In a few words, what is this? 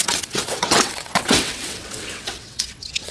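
packaging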